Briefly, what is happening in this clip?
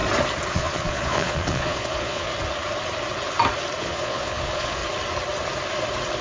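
Chicken wings cooking in oyster sauce in a metal pot with a steady sizzle.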